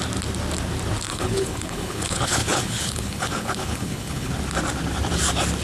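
A pen scratching across paper on a clipboard in quick strokes, writing a cursive signature. It is faint, with a few sharper ticks as strokes start and end, over a low steady hum.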